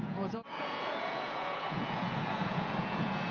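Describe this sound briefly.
Stadium crowd at a soccer match, a steady din of many voices with scattered shouts.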